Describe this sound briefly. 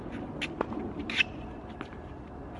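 Tennis rally on a hard court.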